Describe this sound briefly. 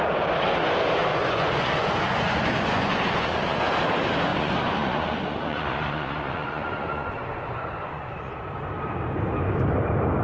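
Boeing 767-300ER's twin jet engines at takeoff power, the roar swelling as the jet passes close, with whining tones falling in pitch.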